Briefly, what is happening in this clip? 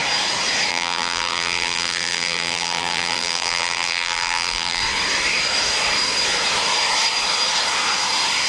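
Eurofighter Typhoon's twin EJ200 turbofans running at taxi power, a steady high-pitched whine over a rushing jet noise.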